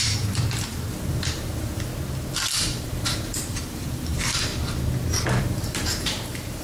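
Scattered clicks and scrapes from a Taurus PT99 airsoft pistol's slide, barrel and recoil spring being handled as the barrel is worked forward out of the slide. About six short clicks, the sharpest one about two and a half seconds in.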